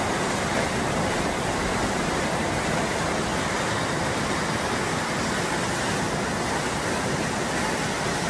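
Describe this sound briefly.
White water of the Eisbach's standing river wave rushing steadily, a constant, even water noise that does not change.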